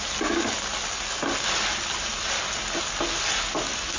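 Fried chicken pieces sizzling in hot oil in a non-stick pan while a spatula stirs them through the chilli-garlic masala to coat them, with several short scraping strokes of the spatula against the pan.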